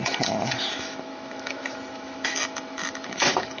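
A few small clicks and ticks as a Toshiba laptop hard drive is wiggled in its metal bracket, then one sharp click about three and a half seconds in as the drive comes free of its connector.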